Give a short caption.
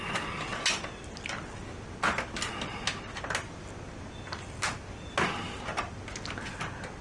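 Irregular sharp clicks and snaps, about a dozen.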